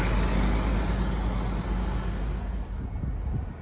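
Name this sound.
tram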